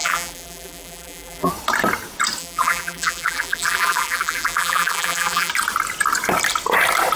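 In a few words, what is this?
pouring water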